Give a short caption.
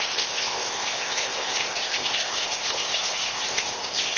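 Heavy thunderstorm rain pouring down: a steady, dense hiss with many close drop hits.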